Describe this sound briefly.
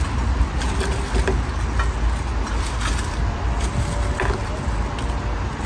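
Crispy fried chicken being bitten and chewed: scattered small crunches and crackles.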